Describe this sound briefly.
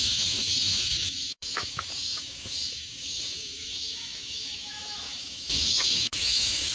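Steady high-pitched hiss of outdoor forest ambience, with a few faint short chirps.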